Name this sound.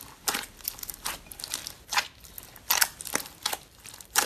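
slime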